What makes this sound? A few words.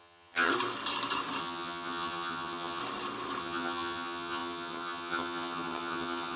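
drill press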